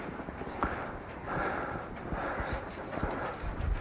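Footsteps of a man walking across a platform: a run of soft, irregular thuds.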